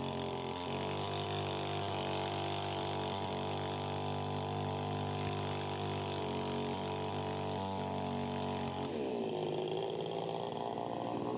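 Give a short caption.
Kingpark petrol chainsaw running at high speed while cutting logs.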